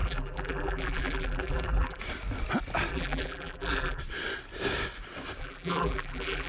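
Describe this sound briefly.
Evil Wreckoning LB mountain bike riding down a dirt forest trail, its tyres rolling over dirt and roots with a continual rattle of the bike.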